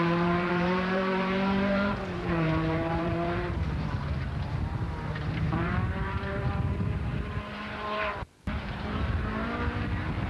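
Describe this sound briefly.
Rally car engines revving hard and changing gear as cars pass on a gravel stage, the pitch climbing and dropping repeatedly.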